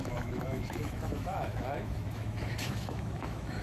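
A few light clicks and knocks as a person climbs out of a parked car, over a low steady rumble, with faint voices about one and a half seconds in.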